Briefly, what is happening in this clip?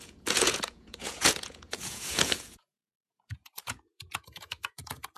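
Plastic food packaging crinkling and rustling in several loud bursts. After a sudden cut it gives way to a fast, uneven run of short light clicks and taps.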